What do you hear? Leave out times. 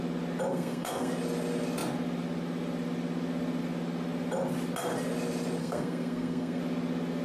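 FOSS Infratec Nova grain analyzer working through a barley sample, taking subsamples for its protein and moisture reading. A steady hum runs underneath.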